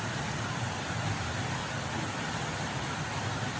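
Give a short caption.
Steady hiss of heavy rain and rushing flood water, even and unbroken throughout.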